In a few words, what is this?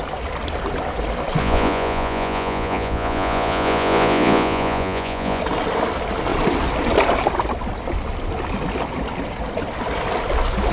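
ocean waves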